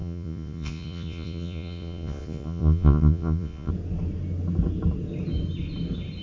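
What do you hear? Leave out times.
Bass boat's bow-mounted electric trolling motor humming steadily.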